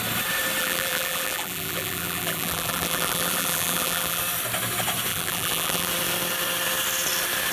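Bandsaw running and cutting through a block of wood: a steady motor hum with the blade hissing through the cut, dipping briefly about one and a half seconds in.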